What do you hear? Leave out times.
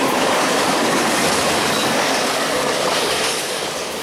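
Freight train's cars rolling past on the rails: a loud steady wheel rumble and clatter.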